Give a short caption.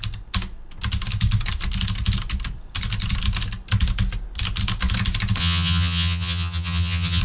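Typing on a computer keyboard: a fast, continuous run of key clicks with a few brief pauses.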